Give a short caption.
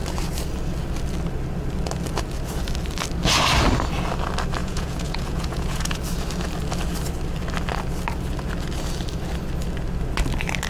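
Hands crushing and crumbling reformed gym chalk, blocks of chalk powder pressed back together, in a tray of loose chalk: a soft crunching and scraping.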